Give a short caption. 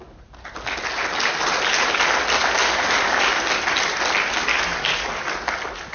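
Audience applauding.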